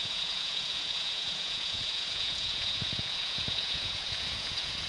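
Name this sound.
waterfall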